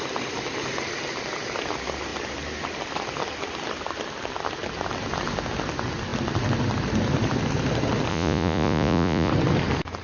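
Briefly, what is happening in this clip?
Heavy rain pouring steadily, with cars driving through deep floodwater on the road.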